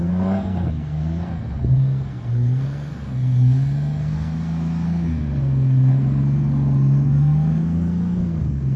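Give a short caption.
Jeep Wrangler TJ engine revving up and down over and over as the Jeep spins donuts with its wheels slipping in snow.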